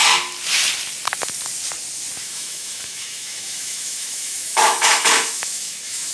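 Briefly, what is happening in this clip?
Handling clatter and knocks on a Pegasus flatlock industrial sewing machine.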